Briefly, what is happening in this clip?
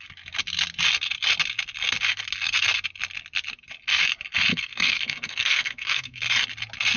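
A 5x5 Rubik's Cube's plastic layers being twisted quickly by hand, giving a fast, continuous run of scraping clicks.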